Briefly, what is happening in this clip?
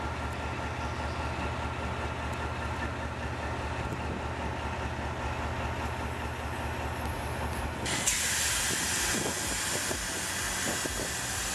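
Vietnam Railways D19E diesel-electric locomotive running slowly close by, its engine a deep steady drone.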